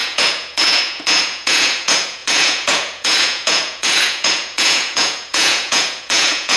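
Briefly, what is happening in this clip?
Hammer blows on a steel pipe used as a bearing driver, tapping a warmed roller bearing down onto a Dodge NV4500 transmission's main shaft.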